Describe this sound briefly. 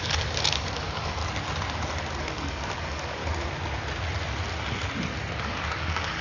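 HO scale model freight train rolling past on its track: a steady low hum with rapid clicking of the small metal wheels over the rail joints.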